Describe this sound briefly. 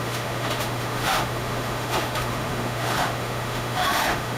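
Ceramic bowl scraping against a metal tin tray as a cat paws it round: a handful of short rasping scrapes.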